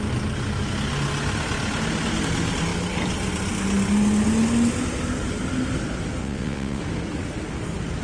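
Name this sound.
vehicle engine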